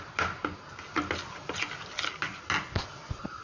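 Stainless steel spoon clicking and scraping against a plastic bowl while stirring semolina batter, about ten irregular taps.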